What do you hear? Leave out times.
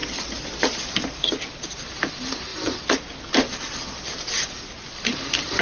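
Irregular light clicks, taps and rustles of hands fitting wires and a trigger switch into the opened plastic housing of a Makita DDF343 cordless drill, with a few sharper knocks.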